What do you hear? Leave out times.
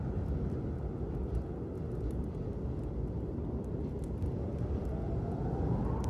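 Storm wind rumbling steadily, with howling gusts that rise and fall in pitch, over the scattered sharp pops and crackles of a wood fire.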